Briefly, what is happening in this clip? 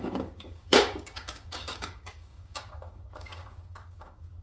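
MDF jig parts being handled and fitted together on a table-saw top: a long run of sharp wooden knocks and clatters, two of them much louder than the rest.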